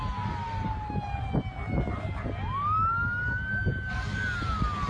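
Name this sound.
siren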